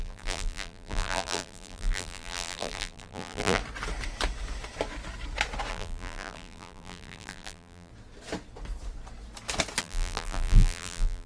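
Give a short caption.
Cardboard trading-card box being opened and handled: the lid flaps lifted and the wrapped card packs inside rustled and crinkling in irregular bursts, with a couple of louder knocks of the box against the table.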